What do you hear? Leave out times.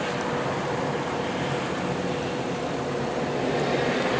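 A vehicle engine running with a steady low hum.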